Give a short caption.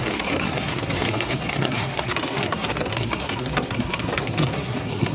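Heavy rain falling steadily, with many close drop hits.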